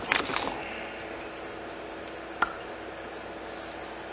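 A plastic e-liquid bottle's cap being worked off by hand: a cluster of clicks and crackles about half a second in, then a single sharp click a couple of seconds later.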